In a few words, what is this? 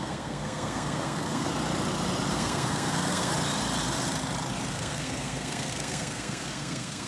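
go-kart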